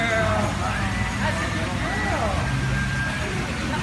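A faint, distant voice over a steady low background rumble.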